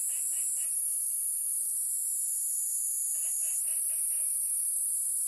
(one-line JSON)
{"title": "青蛙阿婆家, Taomi Ln., Puli Township - Insects called", "date": "2015-08-11 05:26:00", "description": "Frogs chirping, Insects called, Small ecological pool, Dogs barking\nZoom H2n MS+XY", "latitude": "23.94", "longitude": "120.94", "altitude": "463", "timezone": "Asia/Taipei"}